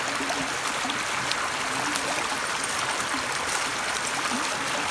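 A small forest creek running over a low riffle, a steady rush of water with some gurgling.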